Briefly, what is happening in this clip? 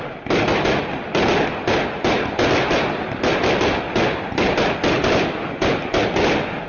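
Celtic Fireworks Blitzkreig, a fanned single-ignition rocket barrage, firing continuously.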